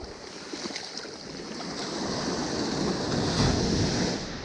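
Small ocean surf breaking and washing up the sand at the waterline, swelling to its loudest just before the end and then easing.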